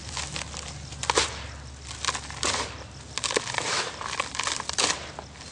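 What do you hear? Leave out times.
Dry, gritty dirt being scooped up by hand, crumbled and poured back into a tub: a grainy crunching hiss with irregular sharper crunches.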